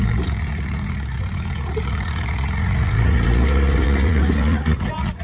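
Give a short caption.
Toyota pickup rock crawler's engine working hard as the truck climbs a steep rock ledge, its revs swinging up and down several times as the driver feeds throttle.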